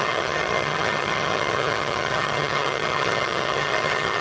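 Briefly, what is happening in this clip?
A small 450-watt Multipro IGBT inverter stick welder switched on and idling, its cooling fan giving a steady whirring hiss with a thin, steady high whine over it.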